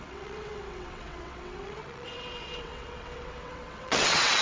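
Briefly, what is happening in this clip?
Mobile missile launcher's engine and hydraulic erector running while the missile canister is raised upright, with a wavering whine over steady mechanical noise.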